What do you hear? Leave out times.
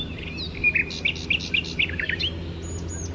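Small birds chirping and calling: quick runs of short chirps and rising and falling whistles, over a steady low hum.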